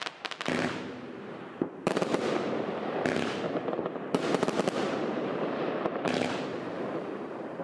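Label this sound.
firework cake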